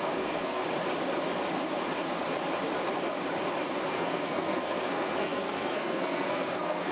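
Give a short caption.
Water mill's millstones turning and grinding grain, with grain trickling in from the wooden hopper: a loud, steady rumbling clatter.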